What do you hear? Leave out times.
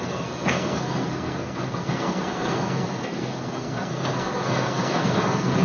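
Black borewell pipe being fed off a truck-mounted reel and lowered down the bore.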